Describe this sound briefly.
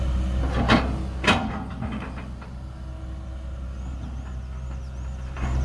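Komatsu PC200 crawler excavator's diesel engine running steadily under digging load, with about ten sharp clanks and knocks from the bucket working earth.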